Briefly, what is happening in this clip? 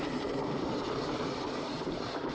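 Mountain bike rolling fast down a loose dirt singletrack: steady tyre rumble over the dusty surface, with the bike rattling and clicking over bumps.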